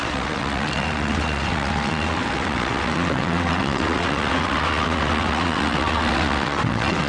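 Steady low background rumble, with two short knocks: one about three and a half seconds in and a louder one near the end.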